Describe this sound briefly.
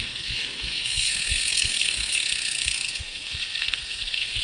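Mountain bike riding over a bumpy dirt track: tyres rumbling and the bike rattling over the ground, with the rear freehub clicking in spells while the rider coasts.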